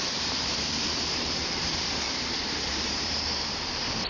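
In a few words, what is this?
car traffic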